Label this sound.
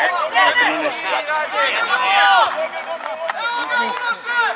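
voices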